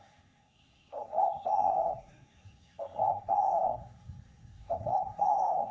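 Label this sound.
dove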